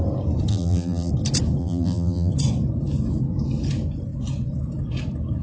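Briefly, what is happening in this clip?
Steady low road and engine rumble inside a moving car's cabin.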